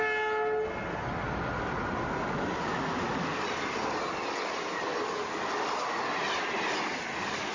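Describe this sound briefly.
Electric passenger train passing close by at speed.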